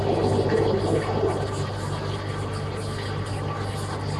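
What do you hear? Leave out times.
A steady low hum runs throughout.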